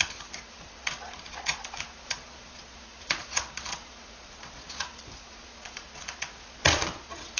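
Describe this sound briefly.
Irregular small clicks and taps of a laptop LCD panel and its metal mounting frame being handled and worked loose with a small screwdriver.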